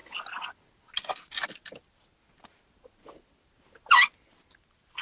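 Plastic snap being set in fabric with a hand snap press: faint handling clicks, then one short crunch as the press closes about four seconds in.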